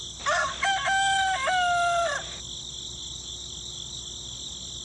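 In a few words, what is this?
rooster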